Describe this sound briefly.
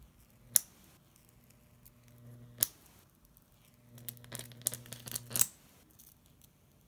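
High-voltage arc of a homemade Jacob's ladder running between two bare copper wires: it buzzes as it climbs.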